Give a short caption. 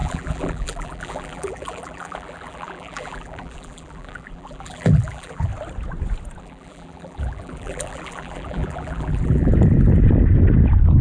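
Small clicks and knocks of a fishing rod and reel being handled.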